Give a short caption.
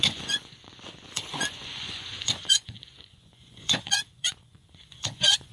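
Hoof nippers cutting through a horse's hoof wall in a barefoot trim.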